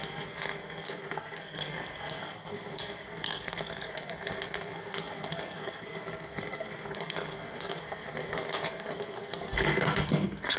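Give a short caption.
Tap water running into a stainless-steel sink while a small brake caliper part is scrubbed by hand with a soapy Scotch-Brite pad, with light scraping, rattling and small clicks.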